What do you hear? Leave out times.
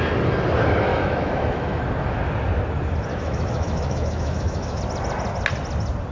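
An aircraft flying overhead.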